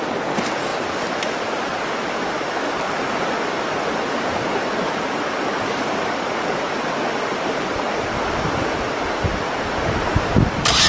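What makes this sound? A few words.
motorcycle starter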